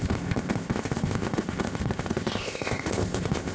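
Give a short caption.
Fireworks display: a rapid, continuous barrage of bangs and crackles as many fireworks burst in quick succession.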